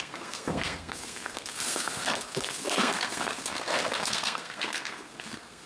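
Rustling and rubbing in straw and cloth as a newborn goat kid is wiped clean, with a goat calling now and then.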